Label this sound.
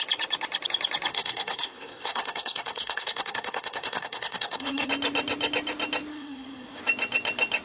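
file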